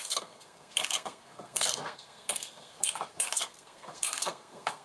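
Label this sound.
spoon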